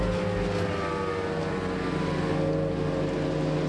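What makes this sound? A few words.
motorboat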